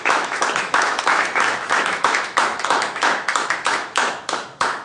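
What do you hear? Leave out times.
Audience applauding.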